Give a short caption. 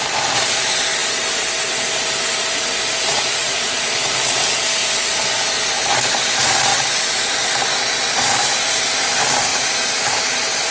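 Shark vacuum cleaner running through its crevice tool with a steady whine, with irregular crunchy crackling as sequins and foil confetti are sucked up the nozzle.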